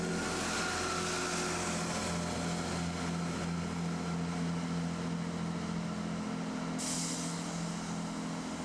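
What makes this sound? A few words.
diesel train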